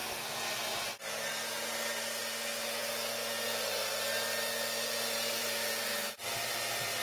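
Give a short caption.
Loud, steady rushing noise of the electric blower fan that keeps a bag-jump airbag inflated.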